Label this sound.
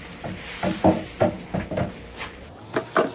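plastic bin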